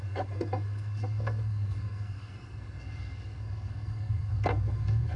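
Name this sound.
truck engine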